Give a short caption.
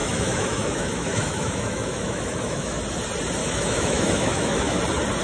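Small waves breaking and washing up a sandy beach.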